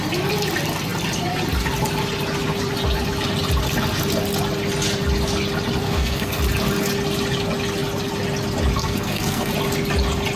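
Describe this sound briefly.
Water trickling and splashing in a small homemade motor-pumped cement fountain.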